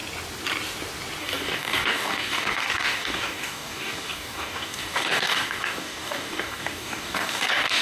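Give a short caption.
A person chewing a mouthful of crunchy caramel popcorn mixed with potato chips and pretzels, in separate bursts of crunching with quieter gaps between.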